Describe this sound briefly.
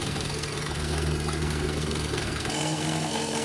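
Vibrating plate compactor's small petrol engine running as the plate is worked over a sand bed.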